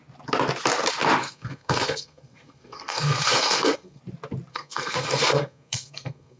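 Cardboard hobby box of Upper Deck SP Authentic hockey cards being handled and opened: a run of short scraping, rustling bursts of cardboard and packs, with one sharp knock about a second in.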